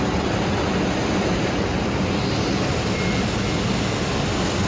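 Steady workshop noise: an even hiss with a constant low hum, unchanged as TIG welding goes on in the shop.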